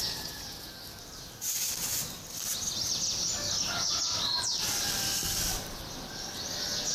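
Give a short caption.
Small birds chirping in clusters of quick, high chirps, fading in and out.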